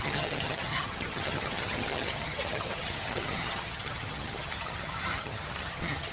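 A fast river rushing steadily, with splashing as a body in a heavy fur pelt slides into the water; the splashes are loudest just after the start and again near the end.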